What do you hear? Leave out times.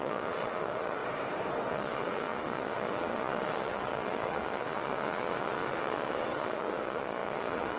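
Jet airliner engines running: a steady, even rushing noise that neither rises nor falls.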